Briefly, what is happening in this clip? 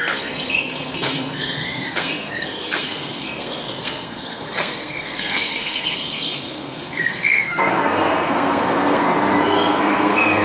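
Wild birds chirping and trilling in woodland over a steady background rush, the background changing abruptly a few times.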